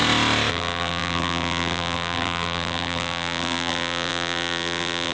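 Pickup truck's engine running steadily at a low, even speed. The truck is a wrecked Chevrolet Z71 pickup that is still running after being driven through a house.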